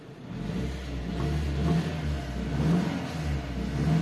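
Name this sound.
van engine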